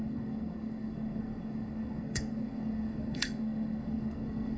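Two sharp metallic clicks about a second apart from a Chaves Scapegoat folding knife as its blade is worked open and shut, the action being tested after pivot lube went on because it felt gritty and tight. A steady low hum runs underneath.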